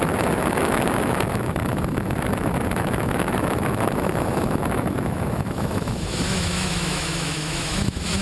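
Tricopter's brushless motors (NX-4008) and propellers heard through the onboard camera, with wind rushing over the microphone during a fast descent. About six seconds in, the motor hum comes through as a steady drone and rises in pitch near the end as the craft pulls out low over the field.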